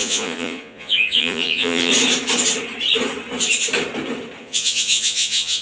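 Caged birds chirping in short, irregular high calls, ending in a fast run of high, rattling pulses about five seconds in.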